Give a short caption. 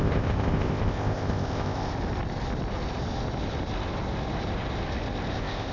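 Kart engine running steadily at track speed, with wind buffeting the microphone.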